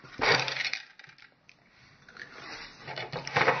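Handling noises on a table: a short scuff near the start, a few light clicks about a second in, then a louder rustle and clatter near the end as a plate is set down on the table.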